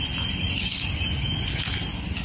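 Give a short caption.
Outdoor ambience with insects.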